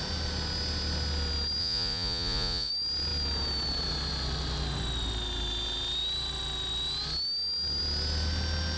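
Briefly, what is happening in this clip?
Hughes 300 scale RC helicopter's motor and rotor, heard from a camera on board: a loud high whine over a lower hum, both gliding up and down in pitch as the throttle and rotor load change in flight.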